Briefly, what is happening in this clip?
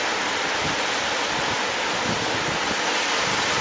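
Sea surf breaking and washing up the beach in a steady rush, with gusts of wind buffeting the microphone.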